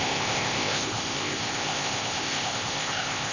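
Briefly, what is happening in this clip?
Sawmill saw machinery running steadily, a loud even mechanical drone. The sound changes a few times as boards are fed through the saw.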